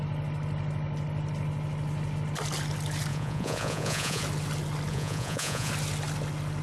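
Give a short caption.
A steady low engine hum, like a boat motor idling, runs throughout. Over it come sharp splashes as bait fish are thrown down and hit the water among the gropers.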